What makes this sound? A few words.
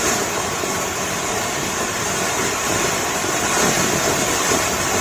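fountain firework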